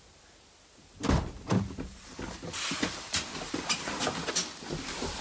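Someone climbing into a van's driver seat. After a second of silence come two thumps, then jacket fabric rustling with small knocks, and a heavy thump at the very end.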